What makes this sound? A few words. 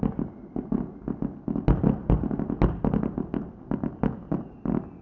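fireworks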